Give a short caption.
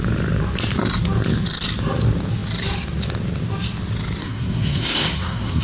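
Steady low purring from a mother cat lying with her nursing newborn kitten.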